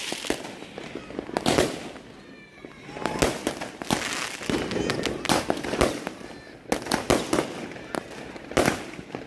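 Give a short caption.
Many fireworks and firecrackers going off all around at once.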